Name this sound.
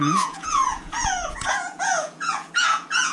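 puppy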